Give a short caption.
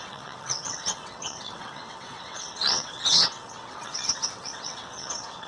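Caged Gouldian finches giving faint, short, high-pitched chirps, scattered irregularly and sometimes in quick clusters, over a faint steady hiss.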